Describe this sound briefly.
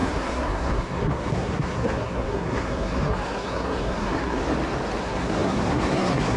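Sea waves washing, with wind buffeting the microphone.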